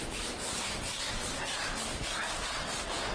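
Board duster rubbing back and forth over a chalkboard, erasing chalk writing in quick repeated strokes.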